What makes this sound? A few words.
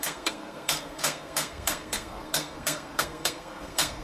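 hammer and anvil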